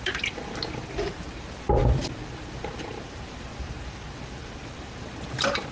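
Kitchen handling sounds: a few light clicks just after the start, a single heavy thump about two seconds in, like a bottle being set down on a wooden table, and a sharp click near the end.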